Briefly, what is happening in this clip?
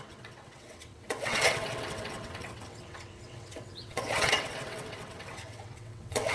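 Honda HR214 lawn mower being pull-started cold on choke.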